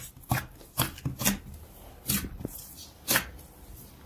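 Fists punching and kneading a large mass of risen tarhana dough in a plastic basin, in about seven soft, irregular slaps and squelches. The dough is being punched down to knock the air out of it.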